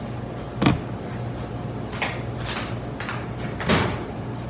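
Two sharp knocks about three seconds apart, the second the louder, with a few fainter clicks of handling between them, over a steady low hum.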